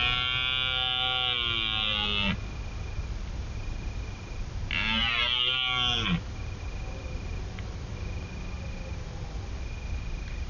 Sound effects > Animals
250910 22h42 Gergueil D104 - Brame
Subject : Stag bellowing in Gergueil. Sennheiser MKE600 with stock windcover. P48, no filter. A manfroto monopod was used. Weather : Processing : Trimmed and normalised in Audacity. Notes : Electric poles were close. So there's a slight buzz :/ Other spots we tried didn't have much activity or too much wind.
Bourgogne-Franche-Comte, Hypercardioid, Tascam, countryside, bellow, Sennheiser, Single-mic-mono, France, FR-AV2, 21410, brame, stag, deer, Gergueil, Shotgun-microphone, Shotgun-mic, Cote-dOr, rural, Bourgogne, MKE-600, roar, country-side, bellowing, MKE600